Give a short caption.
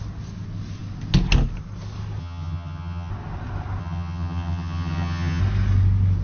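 A steady low hum.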